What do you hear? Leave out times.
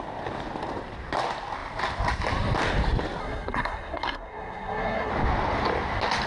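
Inline skate wheels rolling over paving stones, with repeated sharp clacks and thuds as skaters hit ledges and land jumps.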